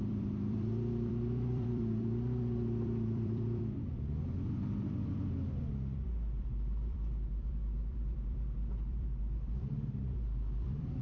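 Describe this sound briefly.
Engine of an FJ40-based off-road buggy heard from inside the vehicle. Its pitch rises and falls repeatedly as the throttle is worked on and off, with most of the sound low and rumbling.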